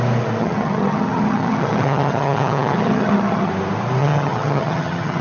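Lamborghini Aventador's V12 engine running at low revs, its pitch shifting slightly up and down.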